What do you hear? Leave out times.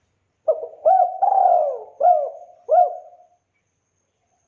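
Spotted dove cooing: four phrases, each a quick run of five or six coos.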